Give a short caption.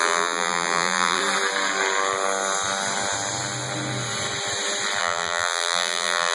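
Align T-Rex 500 flybarless electric RC helicopter in aerobatic flight: its motor and rotor blades run continuously, the pitch and loudness rising and falling a little as it flips and passes.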